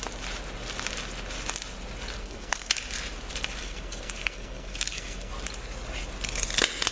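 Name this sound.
gym chalk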